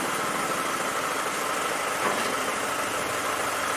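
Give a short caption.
An engine idling steadily.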